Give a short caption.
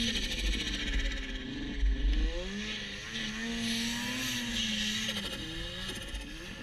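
Ski-Doo Summit XP snowmobile's two-stroke engine, fitted with a homemade turbo kit, revving up and down repeatedly as it rides through deep powder snow.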